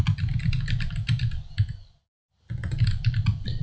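Fast typing on a computer keyboard, a dense run of key clicks. It breaks off into a brief complete dropout a little past halfway, then resumes.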